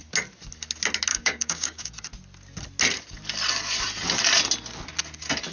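Snips cutting green plastic banding straps on a steel-framed shipping crate: sharp snaps and a quick run of clicks, with a longer scraping rustle about three and a half seconds in.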